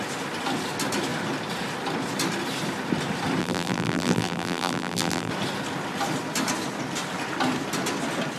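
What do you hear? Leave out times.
Massey Ferguson small square baler running, driven through its PTO shaft, with a steady mechanical din and frequent sharp clanks from its moving parts.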